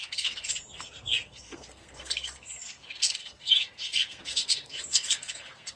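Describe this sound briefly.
A flock of small aviary birds chirping and calling busily, many rapid high-pitched notes overlapping.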